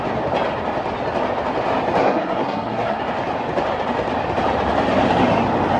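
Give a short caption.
Express train of LHB coaches hauled by an Indian Railways WAP-7 electric locomotive passing close by: a steady rumble of wheels on rail with clickety-clack over the joints.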